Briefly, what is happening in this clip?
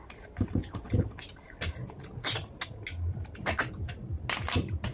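Snails being sucked out of their shells by mouth.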